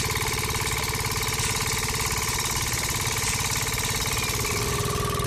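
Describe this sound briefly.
Small engine-style motor of a miniature belt-driven sugarcane juicer running steadily as cane is fed through the rollers.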